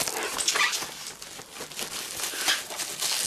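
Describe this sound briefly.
Plastic packaging crinkling and rustling as it is handled and pulled off a model's box.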